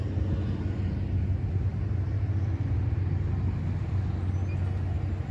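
Steady low rumble of vehicle noise.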